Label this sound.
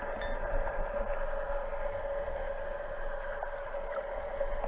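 speargun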